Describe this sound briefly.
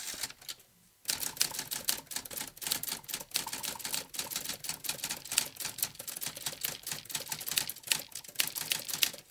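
Manual typewriter typing in rapid key strikes.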